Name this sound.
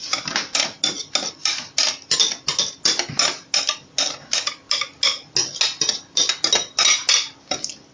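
whisk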